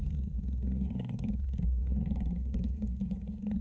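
A loud, low, steady rumble with a fast pulsing rattle to it. It starts suddenly and stops just before the end.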